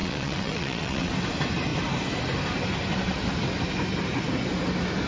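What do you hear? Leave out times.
Train passing.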